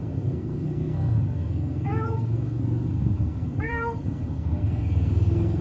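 Domestic cat meowing twice, two short calls about two seconds apart, during courtship between a pair of cats. A low steady hum runs underneath.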